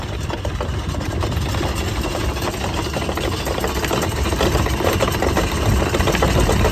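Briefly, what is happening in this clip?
Tour boat's engine running steadily with a low rumble, growing gradually louder.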